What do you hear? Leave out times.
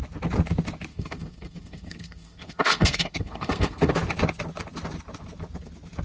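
Phillips screwdriver backing two screws out of the plastic rear shell of an oscillating multitool.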